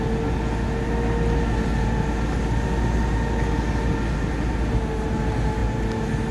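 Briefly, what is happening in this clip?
A heavy engine running at a steady speed: a constant low rumble with a steady whine on top that holds one pitch throughout.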